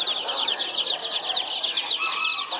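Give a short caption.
A crowd of baby chicks in wire cages peeping all at once: a dense, unbroken chorus of short, high-pitched falling peeps, with fainter lower calls scattered underneath.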